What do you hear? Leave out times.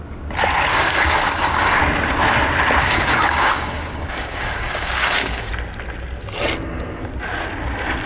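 Hands swishing and rubbing beans in a plastic basin of water to wash them, water splashing and trickling.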